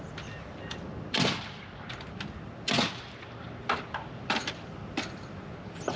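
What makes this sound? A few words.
nailing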